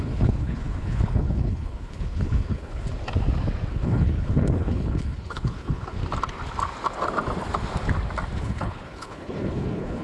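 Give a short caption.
Wind buffeting the microphone in uneven gusts over the sound of surf breaking on rocks.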